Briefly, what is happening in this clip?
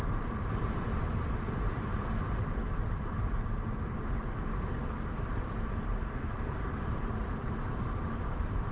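Car driving along a road: a steady low rumble of tyre and engine noise.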